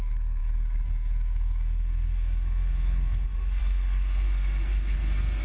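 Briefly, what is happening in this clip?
Motorcycle engine running under way, with a heavy low rumble of wind and road noise, as heard from a camera mounted on the bike.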